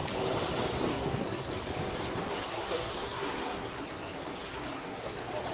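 Steady outdoor background rush with no distinct engine note, and a few faint clicks, one a little under half a second in.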